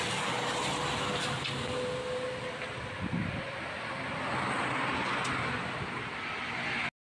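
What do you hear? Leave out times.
Road traffic going by.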